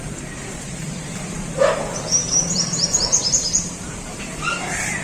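A bird chirping in a quick run of high repeated notes, with short dog yips about one and a half seconds in and again near the end. A low steady hum runs underneath.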